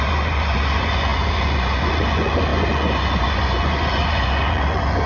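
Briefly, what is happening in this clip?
Merkava main battle tank's diesel engine running loud and low.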